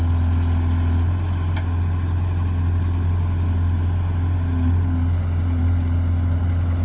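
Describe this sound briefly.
JCB 3DX backhoe loader's diesel engine running under hydraulic load as the backhoe digs and swings.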